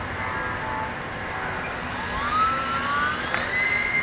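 Electric motor and propeller of a small EPP foam profile RC plane whining in flight. The whine rises in pitch about two seconds in as the throttle is pushed up, then holds steady and high.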